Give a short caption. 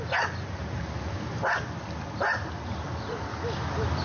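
A dog barking repeatedly: about a dozen short barks, several of them in pairs, with a steady low rumble underneath.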